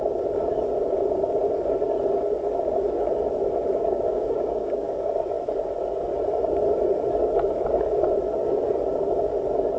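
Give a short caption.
Steady, muffled noise from a bicycle-mounted action camera on a slow climb, with a faint steady whine and a few faint scattered clicks.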